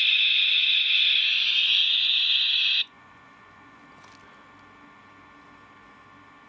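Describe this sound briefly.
Dial-up modem connecting through its built-in speaker.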